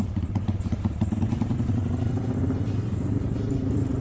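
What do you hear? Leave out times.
Modified Honda GL motorcycle's single-cylinder engine running under way, with an intermittent clatter from the front fork, whose shock absorbers are low on oil.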